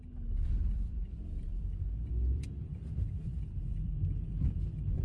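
Low, steady rumble of a car heard from inside the cabin, rising about half a second in, with a single short click near the middle.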